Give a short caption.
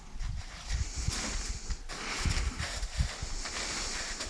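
Wind buffeting the microphone in gusts.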